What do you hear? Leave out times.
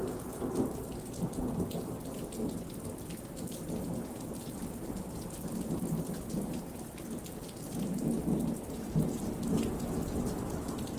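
Steady rain with a constant hiss and fine clicks of drops hitting a nearby surface.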